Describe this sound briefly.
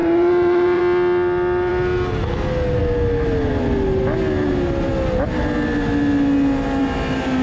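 2022 BMW S1000RR's inline-four engine at high revs, heard from a camera mounted on the bike, its pitch rising and falling as the bike accelerates and slows through corners.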